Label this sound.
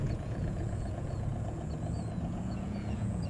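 microlight engine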